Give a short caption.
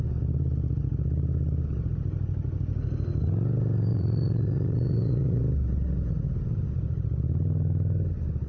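Yamaha MT-07's 689 cc parallel-twin engine heard from the rider's seat, running in low gears and rising and falling in pitch several times as it accelerates and eases off, with steadier stretches between.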